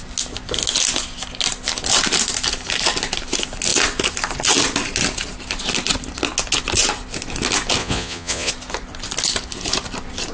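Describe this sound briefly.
Paper trading-card pack wrapper torn open and crinkled by hand in a run of ripping and rustling sounds.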